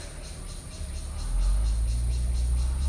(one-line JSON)
{"title": "wugu, New Taipei City - Soldiers running cries", "date": "2012-07-03 17:40:00", "latitude": "25.08", "longitude": "121.43", "altitude": "55", "timezone": "Asia/Taipei"}